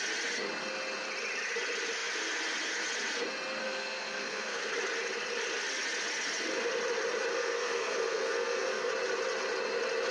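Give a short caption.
CNC lathe running, its spindle turning brass bar stock while the cutting tool machines the part: a steady mechanical whir with a constant hum underneath.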